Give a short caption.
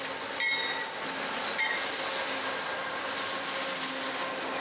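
Amtrak GE Genesis P42DC diesel locomotive pulling a passenger train into a station at low speed, growing steadily louder as it nears.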